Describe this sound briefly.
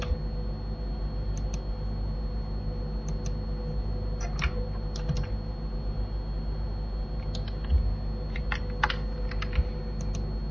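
Scattered, irregular clicks of a computer keyboard and mouse, a few at a time with gaps between, over a steady background hum.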